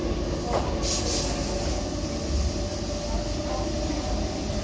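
Double-deck RER D commuter train heard from inside the passenger car while running: a steady low rumble with a faint steady whine. A brief knock just under half a second in and a short high hiss just after it.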